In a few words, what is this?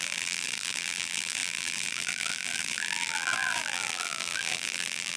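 furnace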